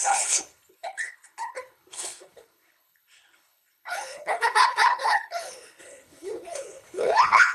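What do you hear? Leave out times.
Young children laughing and giggling.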